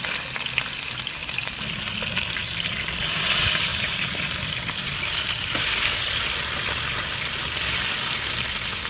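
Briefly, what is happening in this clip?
Fish steaks frying in hot oil in a nonstick pan.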